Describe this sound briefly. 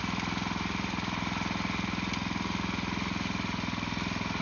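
Small single-cylinder gas engine on a portable bandsaw sawmill running steadily at an even speed.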